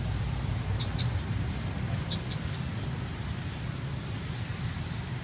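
Infant macaque crying in a run of very high-pitched squeaks. The first few are short and thin, and the last two, about four seconds in, are longer drawn-out squeals that rise and fall.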